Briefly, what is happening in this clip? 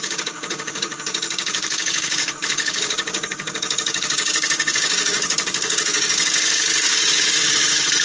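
A gouge cutting spinning beech on a Nova Saturn wood lathe: a loud hiss of shavings coming off, in three long spells of cutting. In the pauses, the lathe's motor hums steadily.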